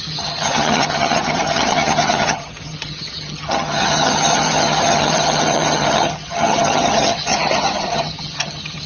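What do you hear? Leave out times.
MN99S RC crawler's small electric motor and gears whining as it drives through shallow muddy water, with water splashing around the wheels.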